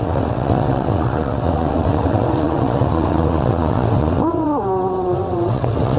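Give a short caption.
1966 Dodge A100 van engine idling steadily after a cold start, slowly warming up after standing unused for a while.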